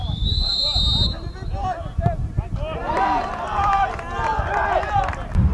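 A referee's whistle blown once for a set-piece free kick: a single shrill blast that rises in pitch and lasts about a second and a half. It is followed a couple of seconds later by players shouting on the pitch, with wind rumbling on the microphone.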